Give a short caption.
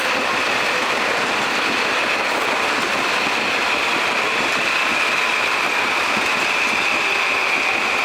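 Metro-North commuter train running past close by: a steady loud rumble and rattle of wheels on rail, with a steady high whine over it.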